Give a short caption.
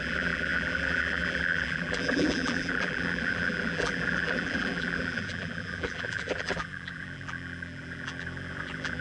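BMW R1200CL motorcycle's boxer-twin engine running under way.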